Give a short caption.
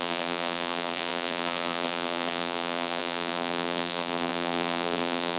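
Steady rushing outdoor hiss with scattered short, high bird chirps.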